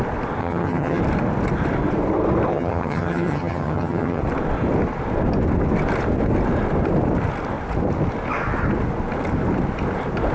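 Wind rumbling and gusting on the microphone of a camera on a moving bicycle.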